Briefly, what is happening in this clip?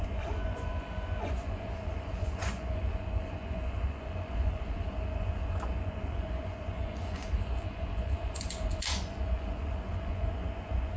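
3D printer's fans running with a steady hum over a low rumble.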